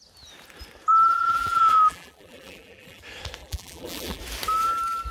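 Two long, loud blasts on a dog whistle, each a steady single note of about a second that sags slightly at the end, the second about three and a half seconds after the first. Scrub rustles underfoot near the end.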